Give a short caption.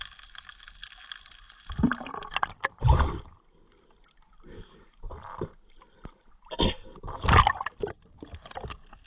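Water gurgling and splashing in uneven bursts around a camera held in the sea.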